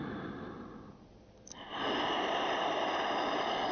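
A person breathing deeply: one long breath fading out about a second in, then a second, louder and longer breath starting about two seconds in.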